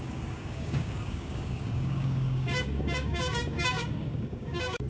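Bus engine running with road noise, heard from inside the bus. About halfway through, a vehicle horn sounds a quick run of short toots lasting about two seconds.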